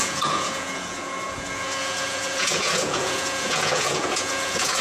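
Tomra T-53 reverse vending machine's motor whirring as its rollers spin an inserted plastic bottle to read the barcode, with bursts of clattering a few times, then sending the bottle back out: rejected, which the owner puts down to its old label.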